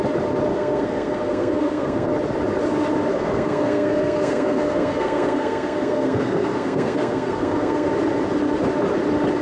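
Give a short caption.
CBTU Série 900 electric multiple unit running at steady speed: rumbling wheel and track noise with a steady hum of unchanging pitch from the train's electrical equipment, and scattered clicks of the wheels over the rails.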